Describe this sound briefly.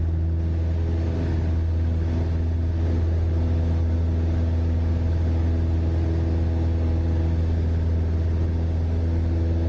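Cessna 172's piston engine and propeller heard from inside the cockpit. The engine runs low under a rough rolling rumble on the runway.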